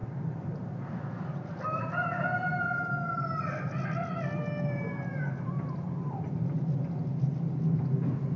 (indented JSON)
{
  "title": "Pod Lipą, Borsuki, Poland - (835d AB) Roosters in the morning",
  "date": "2021-08-21 07:20:00",
  "description": "Stereo recording of roosters calling in the morning.\nRecorded in AB stereo (17cm wide) with Sennheiser MKH8020 on Sound Devices MixPre6-II",
  "latitude": "52.28",
  "longitude": "23.10",
  "altitude": "129",
  "timezone": "Europe/Warsaw"
}